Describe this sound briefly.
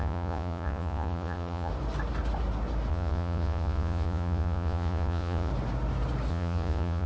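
Cabin drone of a Scania K360iB coach cruising on a highway.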